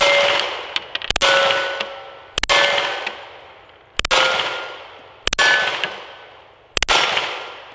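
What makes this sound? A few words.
pistol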